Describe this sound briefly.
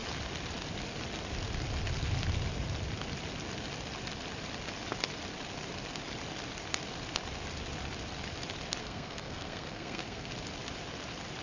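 Steady rain falling on a window pane, with a wood fire crackling in scattered sharp pops.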